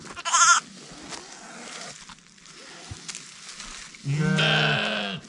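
Ewe bleating over her newborn lamb: one long, low, slightly wavering bleat about four seconds in, after a brief high-pitched call near the start.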